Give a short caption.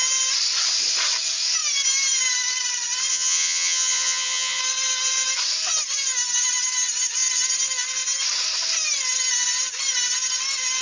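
Angle grinder working steel flat bar.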